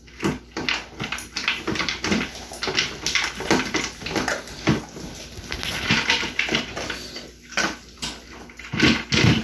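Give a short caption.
Dog eating from a slow feeder bowl: a fast, irregular run of clicks and clatter as the food is worked around the bowl, with a few short lulls.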